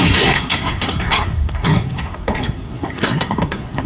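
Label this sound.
power tool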